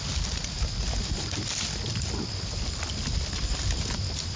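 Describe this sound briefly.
A flock of sheep grazing on woodland brush: irregular tearing, snapping and crunching of leaves and stems as they bite and chew, with plants rustling as they push through.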